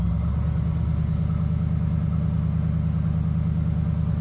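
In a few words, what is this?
vehicle engine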